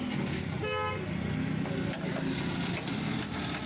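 Street traffic noise with a steady low hum, and one short vehicle horn toot about a second in.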